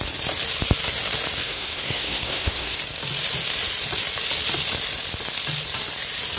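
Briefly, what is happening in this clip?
Onion and tomato pieces sizzling in oil in a stainless steel pot, stirred with a wooden spatula that clicks and scrapes against the pot.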